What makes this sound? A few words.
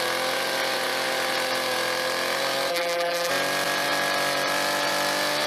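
chainsaw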